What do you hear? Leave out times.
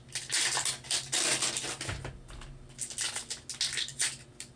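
Foil trading-card pack wrappers crinkling and tearing as packs are handled and ripped open, with cards being thumbed through, in short irregular crackling bursts.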